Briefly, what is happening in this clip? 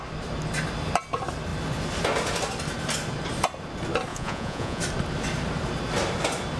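Bakery kitchen work: frequent sharp knocks and clacks of trays, pans and utensils over a steady low hum.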